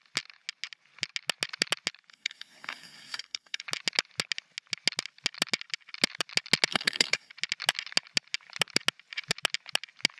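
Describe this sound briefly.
Mountain bike rolling along a rocky dirt singletrack: a dense, irregular run of sharp clicks and rattles from the tyres and bike over grit and rock, over a steady hiss.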